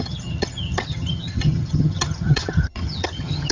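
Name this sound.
knife chopping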